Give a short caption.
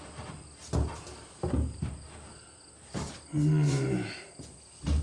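Wooden vanity cabinet being pushed and knocked into place against a wall.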